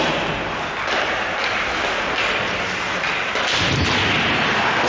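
Ice hockey play heard in a rink: skate blades scraping the ice under a series of sharp knocks from sticks and puck, with a heavier thud about three and a half seconds in.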